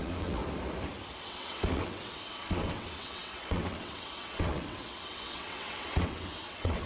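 Jet engine of a monster-truck fire engine running with a steady rush, its afterburner firing in sharp, loud blasts about once a second.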